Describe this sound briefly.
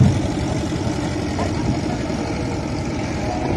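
Water buffalo lowing in the river.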